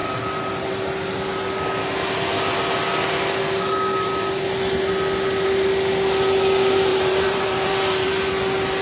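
Steady drone of idling emergency vehicles, a constant hum over an engine rumble, swelling slightly about five and a half seconds in.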